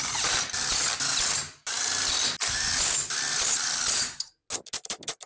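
Cordless DeWalt driver spinning cylinder head bolts down on a small engine in three or four bursts, snugging them before torquing. Near the end it gives way to a quick series of sharp clicks.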